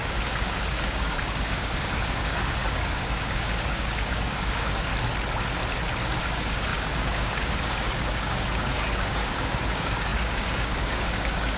竹圍, 淡水區, New Taipei City - Stream
Stream, Footsteps
Binaural recordings, Sony PCM D50 + Soundman OKM II
Tamsui District, New Taipei City, Taiwan, 19 April 2012, ~19:00